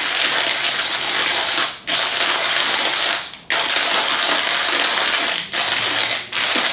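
Hario Smart G hand grinder crunching coffee beans between its ceramic burrs as the crank is turned. The burrs sit on an unfixed axle that lets them move and not match perfectly. The grinding runs steadily, with brief breaks about one and a half and three and a half seconds in.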